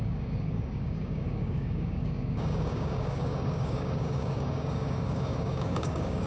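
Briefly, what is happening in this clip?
John Deere tractor's diesel engine running steadily at idle.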